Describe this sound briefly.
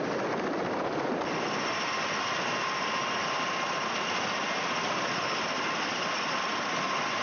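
MV-22 Osprey tiltrotor running on the ground with its proprotors turning: a steady, dense rotor and engine noise with a high turbine whine.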